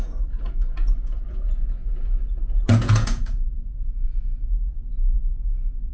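A run of light clicks, then a brief, louder clatter about three seconds in, over a steady low hum.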